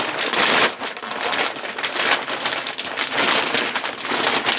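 Thin plastic sheeting of an emergency NBC poncho, a "bin bag suit", crinkling and rustling in irregular crackly bursts as it is unfolded and shaken out by hand.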